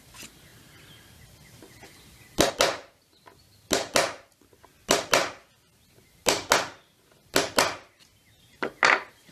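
A mallet striking a steel background punch, stamping texture into the recessed ground of a carved wooden panel: six pairs of sharp knocks, each pair a blow and a quick second tap, about one pair every second and a quarter, starting about two seconds in.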